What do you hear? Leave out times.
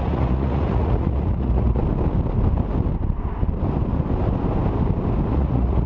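Wind rushing over the microphone of a camera mounted on the outside of a 2015 VW GTI at track speed, with tyre and road noise.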